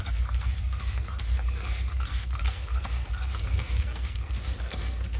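Hand-held trigger spray bottle being pumped again and again: a quick run of short clicks and spritzes of cleaner, over a low steady hum.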